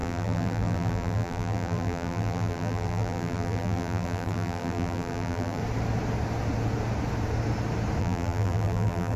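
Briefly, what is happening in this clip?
MTR M-train electric multiple unit slowing as it pulls into an underground platform, heard through glass platform screen doors: a steady rumble of wheels and running gear with a low hum underneath.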